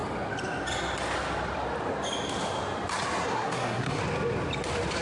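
Badminton rally in an echoing sports hall: sharp racket strikes on the shuttlecock and footfalls on the court, with a brief high shoe squeak about two seconds in.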